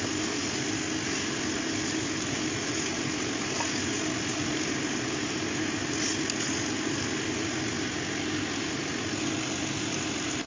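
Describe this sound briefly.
Udon noodles stir-frying in a pan: a steady sizzle and rushing noise with a low hum, and a few light clicks of the tongs against the pan.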